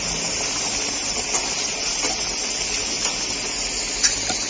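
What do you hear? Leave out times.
Pot of rice parboiling in spiced water on a gas stove: a steady hiss of boiling with a few faint clicks and taps.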